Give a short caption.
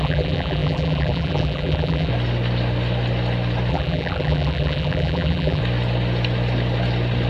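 Fishroom aquarium pumps and filtration running: a steady low hum with a constant hiss above it.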